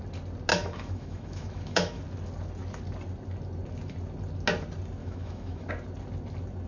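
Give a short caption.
Wooden spoon stirring fusilli in tomato sauce in a stainless-steel pan over a steady low hum.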